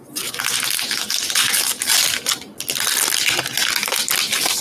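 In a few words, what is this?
card pack wrapper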